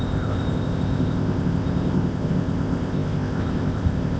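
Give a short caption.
Cessna Citation XLS's twin turbofan engines at takeoff power, heard from inside the cabin through the takeoff roll and lift-off: a steady, loud rush of engine and airflow noise with a faint high whine over it.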